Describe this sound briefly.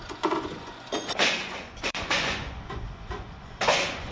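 Metal clanks and knocks of steel carnival-ride parts being handled on a steel-grated ride deck, with a few longer scraping noises.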